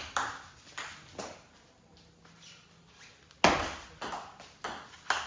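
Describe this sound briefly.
Table tennis ball clicking off the bats and the table in two rallies.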